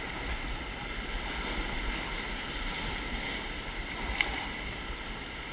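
Steady rush of river water around a whitewater raft, with the paddles at rest.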